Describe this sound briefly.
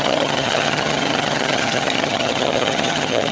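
Off-road enduro motorcycle engine running close up as the bike rides a rough forest track, its pitch rising and falling over and over with the throttle.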